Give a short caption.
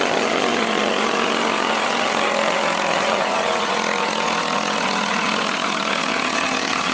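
Modified pulling garden tractor engine running at high revs under load as it drags the weight-transfer sled down the track.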